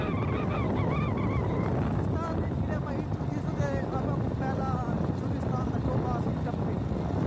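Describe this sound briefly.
Wind buffeting the microphone on a moving motorcycle, a steady dense rush that runs throughout. A man's voice breaks through it in short snatches.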